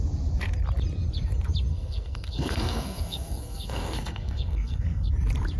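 Wind rumbling on the microphone with faint bird chirps, and a short rushing swish about two seconds in.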